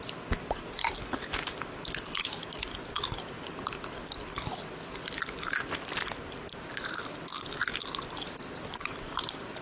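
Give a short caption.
Close-miked chewing of Malang Cow soft, sticky milk candy: irregular wet, sticky mouth clicks and smacks.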